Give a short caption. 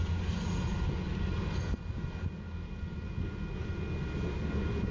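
Freight cars of a work train rolling through a grade crossing: steady steel-wheel rumble with clacks over the rail joints and some wheel squeal. A steady ringing from the crossing's warning bell runs beneath it.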